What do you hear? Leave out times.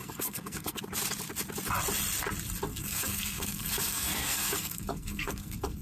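Close-up eating sounds of a whole braised chicken: biting, tearing meat from the bone and chewing, with many small irregular wet mouth clicks.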